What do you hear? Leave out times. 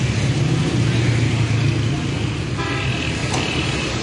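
Street traffic: a steady low engine hum.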